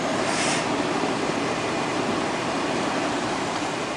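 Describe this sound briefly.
2000 Mazda MPV's 2.5-litre Duratec V6 at a fast idle just after a cold start, heard from inside the cabin as a steady run.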